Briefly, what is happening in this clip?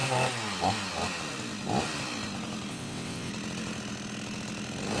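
Hyundai X460 two-stroke chainsaw running.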